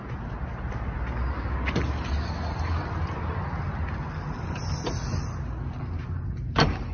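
Aluminium-framed glass storefront door being opened and let swing shut, with a click early on and a sharp knock about seven seconds in as it closes, over a steady low rumble.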